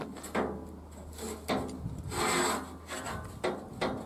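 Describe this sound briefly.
A steel flat bar scraping and knocking as it is slid and positioned across a steel plate.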